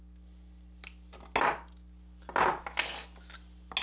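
A few sharp metal clinks and clatters from side cutters and small cut-off wire parts being handled and set down on a workbench. The two loudest come about a second and a half and two and a half seconds in, with a short rattle just after the second.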